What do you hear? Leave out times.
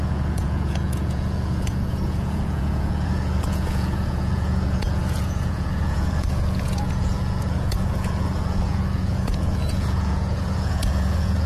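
Bulldozer's diesel engine running steadily as a low drone.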